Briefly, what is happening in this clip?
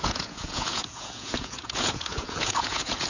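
A cardboard shipping box being opened by hand.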